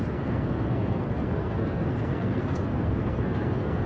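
Steady rushing, rumbling noise with no breaks or clear strokes.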